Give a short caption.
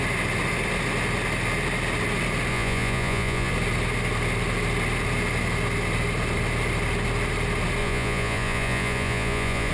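SD-1 Minisport light aircraft's engine and propeller running steadily in flight.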